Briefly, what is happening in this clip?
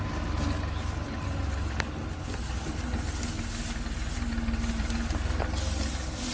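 Tractor engine running steadily, with a low hum, as it drives a front-mounted wheat reaper through the standing crop.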